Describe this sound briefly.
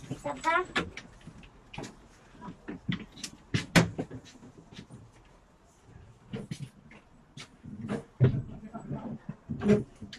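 Scattered sharp clicks and knocks from cupboard doors and fittings being handled inside a motorhome.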